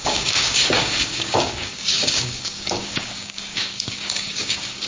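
Footsteps of a person walking up, with soft irregular knocks and a little rustling of paper or clothing.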